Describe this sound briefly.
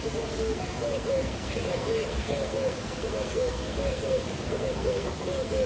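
A bird calling faintly in the background.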